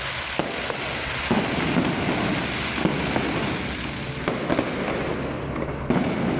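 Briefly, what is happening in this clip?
Fireworks going off.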